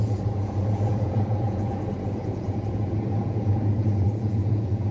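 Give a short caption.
Steady low rumble of a large engine running, with a deep hum.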